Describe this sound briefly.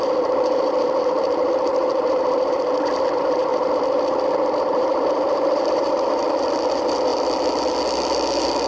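Yamaha Midnight Star 1900's air-cooled V-twin engine running at a steady cruising pace, picked up by a camera mounted on the motorcycle.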